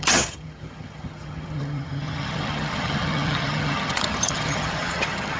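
A 1957 Ford Thunderbird's door shut with a single slam just after the start. From about a second in, the noise of passing road traffic swells and holds, with a low engine hum.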